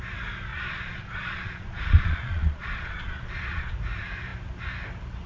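A bird cawing, a run of about seven harsh calls in a row, with a couple of low thumps in the middle.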